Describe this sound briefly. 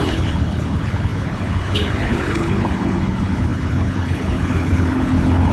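Road traffic.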